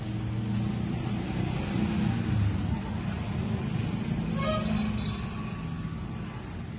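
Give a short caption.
Steady low rumble of road traffic.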